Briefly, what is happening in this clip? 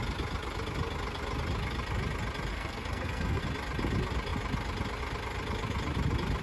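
A bulldozer's heavy diesel engine running continuously at work, its level swelling and easing.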